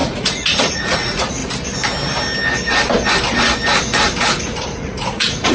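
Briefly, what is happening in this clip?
Hand screwdriver driving screws into a speaker base, with irregular clicks and short scraping strokes as the screws turn into the wood cabinet.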